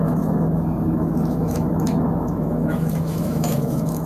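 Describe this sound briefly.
Scattered light metal clicks and scrapes as a bearing puller is fitted and worked on a go-kart's front spindle to draw off a seized wheel bearing, over a steady low hum.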